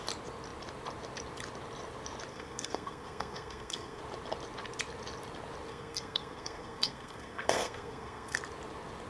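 Close-up eating sounds of soy-marinated salmon strips being slurped and chewed: wet mouth clicks and lip smacks, with one louder slurp about seven seconds in.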